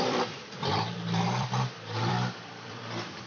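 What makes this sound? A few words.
truck engine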